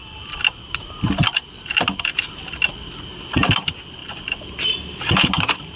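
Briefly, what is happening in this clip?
Yamaha RX two-stroke single-cylinder motorcycle being kick-started.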